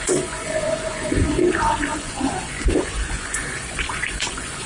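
Toor dal vadas deep-frying in hot oil in a steel pan, the oil sizzling and bubbling steadily, with a few sharp clicks, the loudest just after the start.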